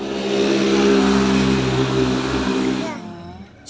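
A motor runs steadily with a loud rushing noise over it. The rushing builds during the first second, holds for about two more, then fades away.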